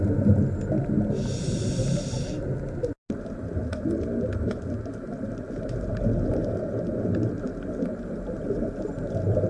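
Underwater scuba-dive sound heard through a camera housing: a continuous low, muffled rumbling churn of water and the diver's exhaled bubbles. About one and a half seconds in comes a short high hiss, like a breath drawn through the regulator.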